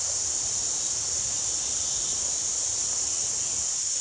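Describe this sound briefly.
Forest insect chorus.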